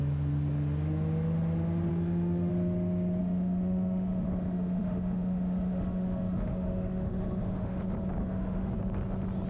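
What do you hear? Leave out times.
Motorboat engine speeding up.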